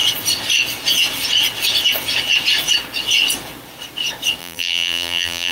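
A utensil scraping around a saucepan as a thick, hot syrup of honey, butter and brown sugar is stirred: faint, quick scrapes about three a second, with a short pause a little past the middle.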